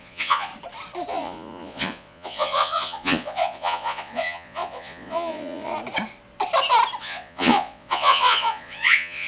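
A baby of about six months laughing hard in repeated bursts of belly laughs and giggles. Twice, about four seconds apart, a small dog gives a short sharp sneeze, and the baby laughs at it.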